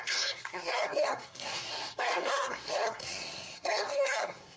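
A white bull terrier-type dog barking repeatedly, loud short barks that come mostly in quick pairs, about one pair a second.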